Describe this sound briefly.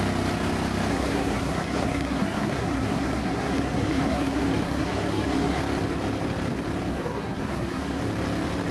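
Mud Buddy HDR 5000 50 hp surface-drive mud motor with a Stainless Works exhaust, turning a two-blade Backwaters Big Blade 10-pitch prop.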